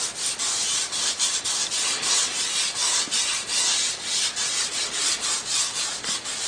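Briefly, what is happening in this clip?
Charcoal pencil scratching across paper in back-and-forth shading strokes.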